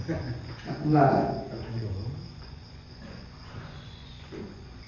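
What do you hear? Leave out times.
Crickets chirping in a steady high trill.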